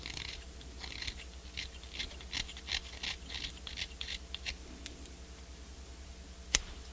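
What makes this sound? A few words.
knife scraping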